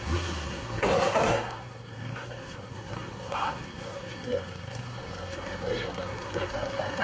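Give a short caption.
Gunshots heard from outside a house during a police shootout.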